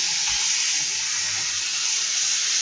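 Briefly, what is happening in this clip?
Bathroom basin tap running steadily, water splashing into a small bin being rinsed in the basin, with a couple of faint knocks as the bin is handled.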